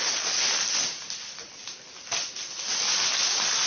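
Plastic bubble wrap rustling and crinkling as hands pull and handle it, louder in the first second and again near the end, with a few sharp crackles.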